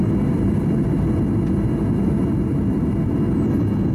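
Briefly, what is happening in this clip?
Steady low rumble of engine and airflow noise inside the passenger cabin of a Boeing 737-800 in flight, unchanging throughout.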